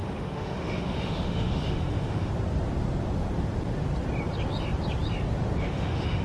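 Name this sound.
jet engine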